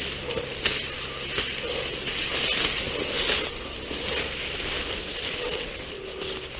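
Footsteps pushing through dense, low forest undergrowth: twigs and leaves crunching and brushing against legs and body in a steady, irregular crackle.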